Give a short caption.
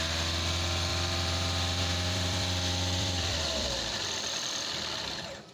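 Toyota Aqua (Prius C) hybrid's 1.5-litre four-cylinder petrol engine started by pressing the accelerator.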